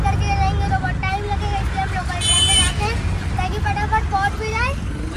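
Auto-rickshaw engine and road noise heard from inside the open passenger cabin as a steady low rumble, with a short high-pitched vehicle horn toot about two seconds in.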